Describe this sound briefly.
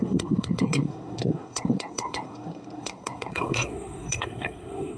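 Hammer blows on a steel drift bar driving a bearing onto the rotary shaft of a VST Shakti power tiller.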